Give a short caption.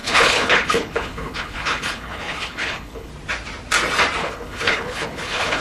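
Scissors snipping through a sheet of paper in many short, irregular cuts, with the paper rustling as it is twisted and turned to follow curved drip shapes.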